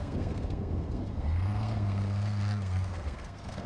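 Off-road race vehicle's engine, a rough low rumble that swells into a steady, louder drone about one and a half seconds in, holds for a couple of seconds, then drops back.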